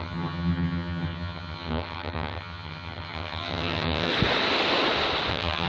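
Small waves washing up on a sandy beach, the surf hiss swelling about three and a half seconds in and easing off, with wind noise on the microphone.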